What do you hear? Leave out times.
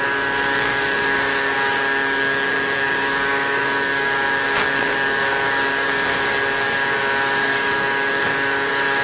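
Easy Star model plane's electric motor and propeller running at steady throttle: a constant, even hum with a whine.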